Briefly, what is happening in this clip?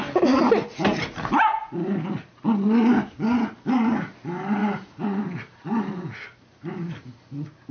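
A Schnauzer growling and snarling while play-fighting.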